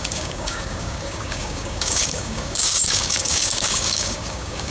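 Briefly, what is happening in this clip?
Chickens clucking softly in short runs of quick notes, with bursts of rustling.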